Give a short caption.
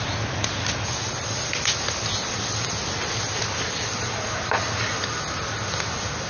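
Kitchen knife cutting raw meat into cubes on a wooden cutting board.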